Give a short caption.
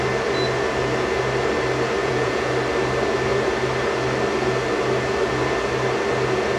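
Power inverter switched on: a click.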